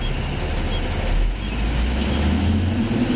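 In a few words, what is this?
truck engine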